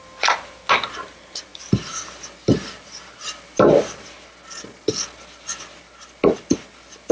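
Wooden rolling pin on dough and a marble slab: a string of irregular short knocks and taps as it is set down and rolled, the loudest about three and a half seconds in.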